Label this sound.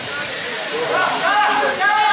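voices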